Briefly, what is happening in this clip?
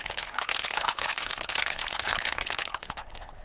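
A car tyre rolls over and crushes disposable plastic lighters.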